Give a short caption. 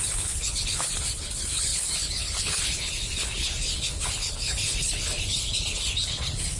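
Outdoor ambience: a steady low rumble under a hiss, with scattered faint crackles.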